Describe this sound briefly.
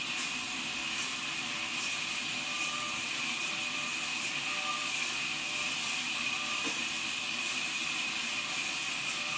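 Horizontal band saw of a trolley sawmill running and cutting through a log, a steady whine over constant machine noise.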